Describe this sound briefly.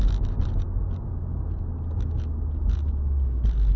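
Steady low rumble of a car driving, as picked up by a dash camera inside the cabin: road and engine noise with scattered small clicks and rattles.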